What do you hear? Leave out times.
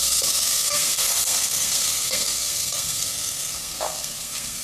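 Chopped red bell pepper and other vegetables sizzling as they are sautéed in hot oil.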